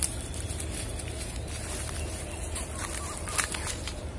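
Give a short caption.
Footsteps on a dry dirt path scattered with dead leaves and twigs, with a few separate crackles over a steady low rumble.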